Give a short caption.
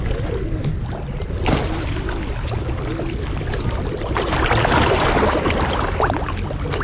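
Water splashing and sloshing in uneven swells, with wind rumbling on the microphone underneath.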